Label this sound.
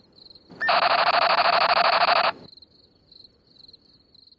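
cricket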